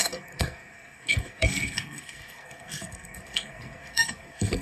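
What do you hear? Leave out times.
A metal serving spoon clinking and scraping against ceramic plates while stew is dished out: a dozen or so sharp, irregular clinks, a few of them ringing briefly.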